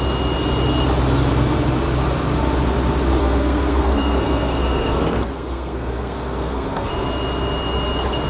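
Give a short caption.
Steady electrical hum from a homemade sun-tracker control board, broken by four sharp clicks. Each click shifts the level of the hum: relays switching the board between its supplies. A high thin tone sounds on and off.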